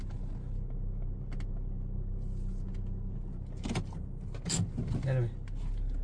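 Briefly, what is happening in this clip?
Car engine and tyres running steadily at low speed, heard from inside the cabin as a low, even rumble over a rough dirt track, with scattered small knocks and rattles.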